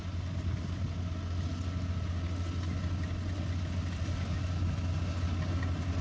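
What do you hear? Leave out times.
Kubota rice combine harvester's diesel engine running steadily under load while it cuts ripe paddy rice, a low, even hum. It grows gradually louder as the machine comes closer.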